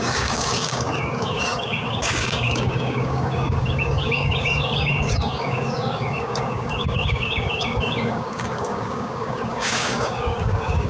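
Honeybees buzzing faintly around an open hive, while a songbird sings two runs of quick, short chirps. Wooden hive boxes knock sharply a few times as they are handled, loudest about two seconds in and again near the end.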